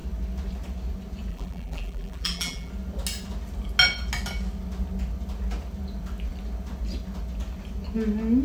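Metal fork and spoon clinking against a ceramic bowl and plate during a meal, with a few sharp ringing clinks about two and a half and four seconds in, over a steady low hum. A short hummed vocal sound comes near the end.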